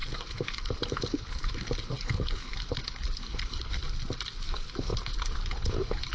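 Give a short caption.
Water sounds heard underwater while snorkelling over a coral reef: sloshing and gurgling, with a constant crackle of tiny clicks.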